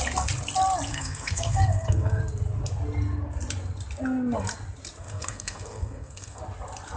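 Wet, sticky mash sliding and dripping out of a plastic jar onto dry fishing-bait powder, a crackling, dripping hiss that thins out toward the end. Faint pitched calls sound in the background early on and again about halfway through.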